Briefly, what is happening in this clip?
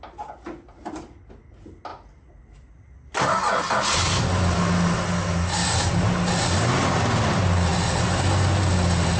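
Valiant Charger's engine starting: a few clicks in a lull.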